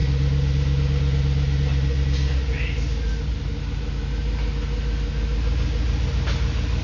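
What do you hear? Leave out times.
Chevrolet Silverado pickup's engine starting: a brief crank.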